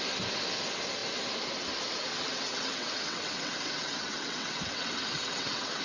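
Hair dryer running with a steady hiss, blowing warm air on a rain-soaked chick held in a hand.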